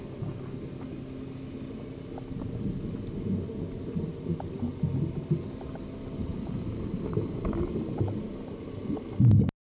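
Underwater camera sound: a low, irregular rumbling of moving water with a few faint ticks, and a louder thump just before the end.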